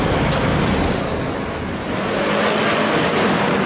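City street traffic noise, a steady rumble of passing vehicles that dips about two seconds in and swells again.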